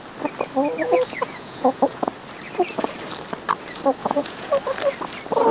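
A flock of backyard hens clucking, with short soft calls one after another as they peck and scratch in wood-chip mulch. A longer, louder call comes just before the end.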